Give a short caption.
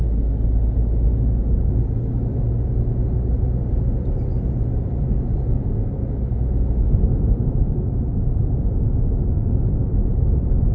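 Steady low road rumble of a car driving at highway speed: tyre and engine noise with no sharp events.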